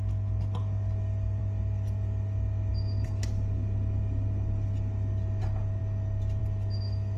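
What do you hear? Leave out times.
Steady electrical hum.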